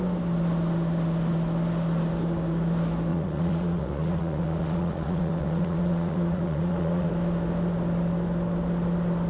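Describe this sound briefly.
Yamaha WaveRunner jet ski engine running at speed.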